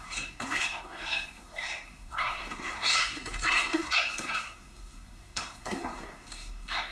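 Blue Indian ring-necked parakeet chattering in runs of garbled, rising-and-falling, talk-like sounds as it tries to imitate speech, with a short break about four and a half seconds in and a last run near the end.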